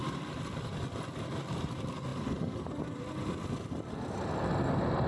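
Motorcycle running along the road with wind rushing over the microphone, growing louder about four seconds in.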